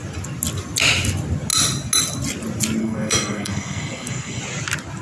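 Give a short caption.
A metal spoon stirring flaked canned tuna and chopped red onion in a glass bowl, with irregular sharp clinks of the spoon against the glass.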